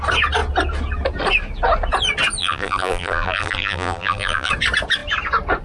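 A small flock of chickens clucking and chirping, many short calls coming quickly and overlapping one another.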